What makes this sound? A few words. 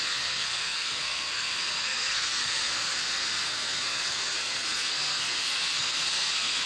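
steam locomotive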